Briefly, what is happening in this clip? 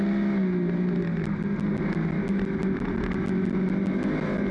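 A winged 410 sprint car's V8 engine running hard around a dirt oval, heard from the cockpit. Its pitch drops as the throttle comes off into each corner and climbs again down the straights, several times over.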